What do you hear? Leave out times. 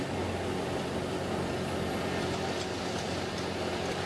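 Manhole-cutting machine's large rotating cylindrical cutter grinding a ring through road asphalt around a manhole cover.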